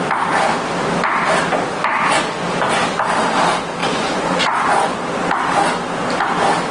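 Knife cutting peeled roasted red peppers into pieces on a wooden cutting board: irregular knocks of the blade against the board, roughly one a second.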